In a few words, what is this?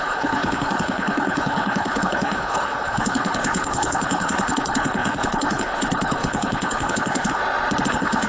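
hammer on anvil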